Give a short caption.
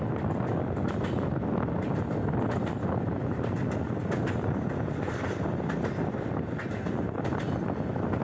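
A train running across a bridge, heard from the moving train: a steady, loud rumble of wheels on rail with irregular clicks throughout.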